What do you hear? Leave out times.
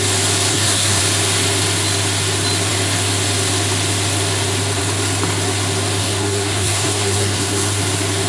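A tomato and vegetable sofrito with a little broth sizzling steadily in a frying pan as it is stirred with a slotted spatula, with a few faint scrapes, over a steady low hum.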